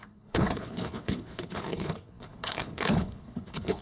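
Cardboard shipping box being torn open and its flaps pulled back: a sudden rip about half a second in, irregular scraping and crinkling of cardboard, and a second sharp rip near three seconds.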